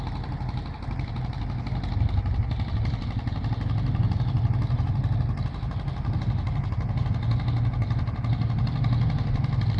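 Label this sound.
engine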